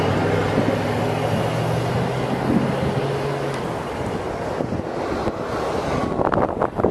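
Outdoor wind and traffic noise with a low, steady engine hum that fades out about halfway through; indistinct voices start near the end.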